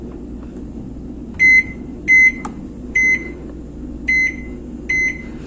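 Consul microwave oven's keypad beeping five times, one short beep per press of the power button, as the power level is stepped down from 100% toward 50%.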